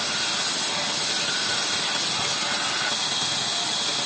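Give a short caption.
Large band saw running steadily with a continuous loud whir and hiss, ripping old reclaimed house timber that is pushed through the blade.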